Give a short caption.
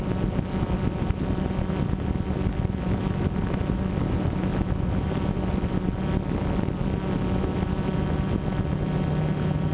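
DJI Phantom quadcopter's electric motors and propellers running at a steady pitch as it hovers, heard from the GoPro mounted on the drone itself: a loud, even, many-toned whine.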